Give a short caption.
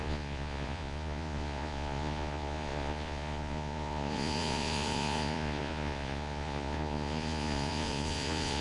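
Turbocharged Honda Civic four-cylinder engine pulling on a street drive.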